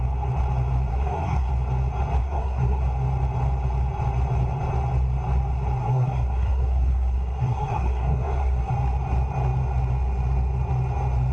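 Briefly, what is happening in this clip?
Steady wind rush over a bike-mounted camera's microphone during a fast road-bike descent, heaviest in the low rumble, with a steady hum of tyres rolling on asphalt.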